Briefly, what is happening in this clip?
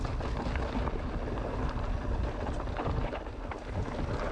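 Mountain bike descending a rocky trail: wind buffeting the microphone over a constant clatter of small knocks from the tyres and bike running over rock and loose stones.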